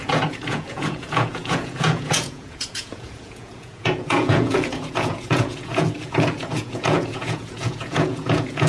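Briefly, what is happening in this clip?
Phillips screwdriver backing out motherboard screws from a server's steel chassis.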